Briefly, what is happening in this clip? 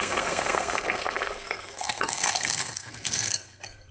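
Water running and splashing from a kitchen tap, turned on and off in several spells.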